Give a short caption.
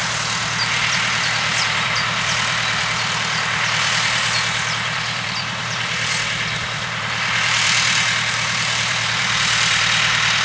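Case IH MX100C tractor's diesel engine idling, a steady low hum.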